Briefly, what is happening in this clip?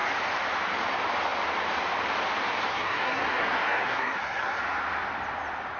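High Speed Train (InterCity 125) diesel passenger train passing: the rush of wheels on the rails.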